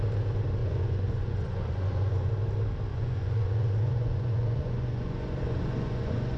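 Yamaha Ténéré adventure motorcycle riding at a steady speed on a gravel road: a steady low engine drone mixed with wind and tyre noise, heard from on the bike.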